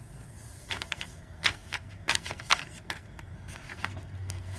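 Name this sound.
toy pieces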